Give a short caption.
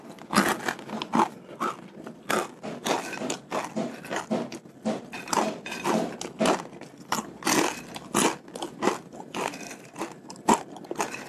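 Crispy fried macaroni snack (Bon Cabe Makaroni Krispi) being chewed close to the microphone.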